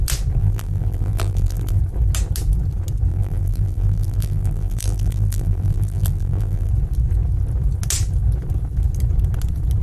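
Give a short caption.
Wood fire burning in a fireplace: irregular sharp pops and crackles over a steady low rumble of the flames.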